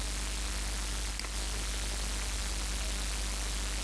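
Steady recording hiss over a low mains hum, with one sharp click about one and a half seconds in.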